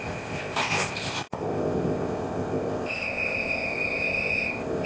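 Steady hum inside a standing Akita Shinkansen Komachi (E6 series) car. There is a brief noise about a second in, then a single high steady tone lasting about a second and a half, and a short high tone near the end.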